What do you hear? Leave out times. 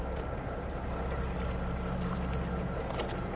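A fishing boat's engine running steadily, a low, even drone with a constant tone over it.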